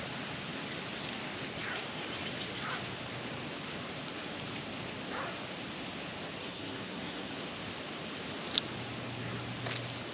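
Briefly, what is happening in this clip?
Australian magpies foraging in dry straw mulch.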